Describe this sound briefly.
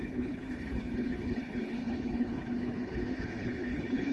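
DSB double-deck train pulling out of the station: a steady hum with a low held tone and a fainter higher one, slowly growing louder.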